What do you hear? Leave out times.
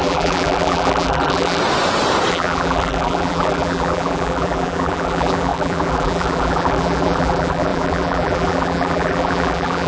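Surf breaking and washing over a shallow rocky reef, a loud steady rush, with wind buffeting the microphone.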